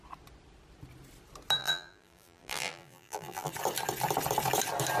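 Metal fork clinking twice against a ceramic mug, then, about three seconds in, stirring fast through a runny mixture with rapid scraping and tapping on the mug's sides.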